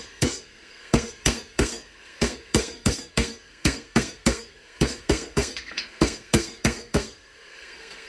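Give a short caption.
Hammer tapping on a BMW R1200GS final drive housing.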